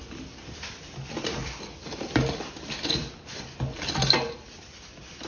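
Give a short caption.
Plastic shampoo and body-wash bottles set down one by one on a hard tabletop.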